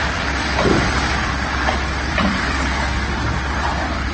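A plastic spatula stirring and tossing stir-fried rice noodles and vegetables in a wok, with a few soft taps of the spatula against the pan over a steady background hiss.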